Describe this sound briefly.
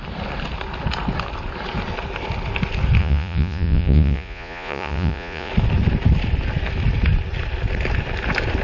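Wind buffeting the microphone of a gravel bike in motion, in uneven gusts, over a steady hiss of tyre and riding noise.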